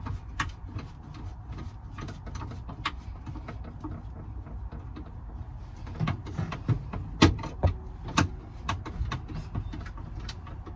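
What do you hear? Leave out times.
Hand screwdriver turning T25 Torx screws into the plastic dashboard trim: scattered small clicks and knocks.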